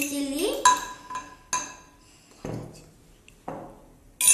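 Metal spoon clinking and tapping against glass bowls, several sharp taps about a second apart, the loudest a ringing clink about four seconds in.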